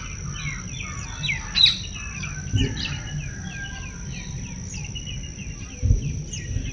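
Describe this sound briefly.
Birds chirping and twittering in the background, many quick calls with a few louder ones, over a steady high-pitched whine.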